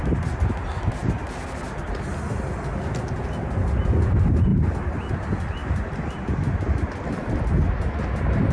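Wind rumbling on the microphone outdoors, with a small bird chirping faintly and repeatedly in the middle.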